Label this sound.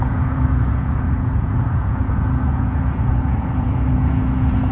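engine hum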